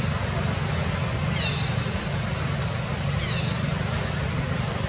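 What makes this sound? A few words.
animal call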